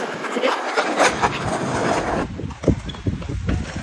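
Skateboard wheels rolling on concrete with scattered clicks. About three seconds in comes a single loud, sharp clack of a board.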